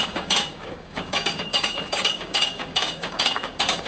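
Footsteps crunching on packed snow, about three steps a second.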